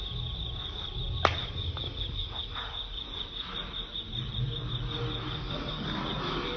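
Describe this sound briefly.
Crickets chirping in a steady, rapidly pulsing high trill.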